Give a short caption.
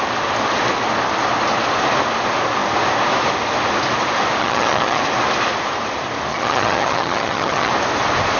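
Steady rain falling during a rainstorm, an even, constant hiss.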